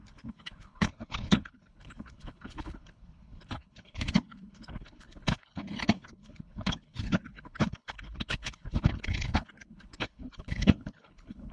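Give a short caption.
Irregular metallic clicks, clinks and scrapes of hand tools and parts being worked on a Toyota differential centre at the bench.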